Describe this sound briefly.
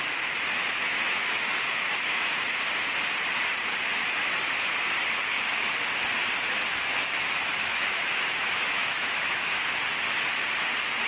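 Heavy rain falling steadily onto a wet concrete yard: an even, unbroken hiss of rain.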